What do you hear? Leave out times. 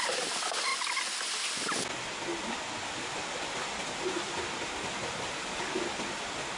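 Water being poured and splashing into plastic containers, with many quick, high little gurgling chirps.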